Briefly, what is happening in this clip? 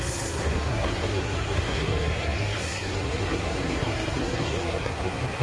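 CSX double-stack intermodal freight train's container cars rolling past: a steady rumble and clatter of wheels on rail, with thin high squeals from the wheels on the curve.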